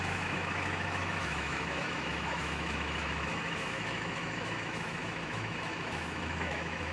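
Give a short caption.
Diesel engine of a JCB backhoe loader running steadily while its arm lifts a truck cabin hung on chains; the low engine hum shifts between a few pitches.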